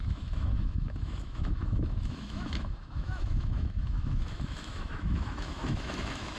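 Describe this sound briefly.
Wind buffeting the microphone in gusts, over the rustle of dry cattails and tall grass brushing against a hunter walking through them.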